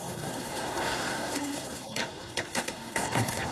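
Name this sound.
tools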